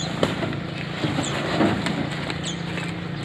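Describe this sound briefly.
A steady low hum with scattered knocks and thuds from sacks of produce being shifted and handed down off a pickup truck's bed.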